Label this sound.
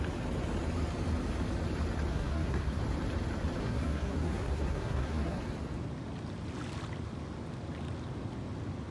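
pool water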